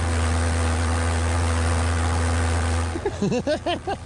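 Pulse jet engine running with a loud, steady low drone and hiss, cutting off suddenly about three seconds in.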